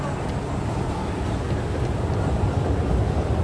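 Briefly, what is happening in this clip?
Escalator running while being ridden down, a steady low rumble, with faint chatter of people in the station hall.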